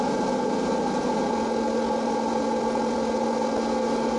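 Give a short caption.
Electric hot-air popcorn popper's fan motor running steadily, a loud even whir with a hum, blowing hot air over the kernels while they heat, none popping yet.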